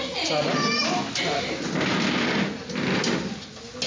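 Several people talking indistinctly in a room, including a high-pitched voice, with a noisier, rougher stretch about two seconds in.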